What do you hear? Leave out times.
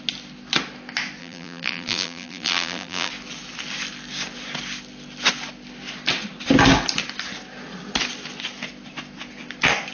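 Paper towel rustling and rubbing as starter-motor parts are wiped clean.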